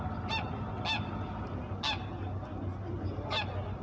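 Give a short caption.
Goose honking.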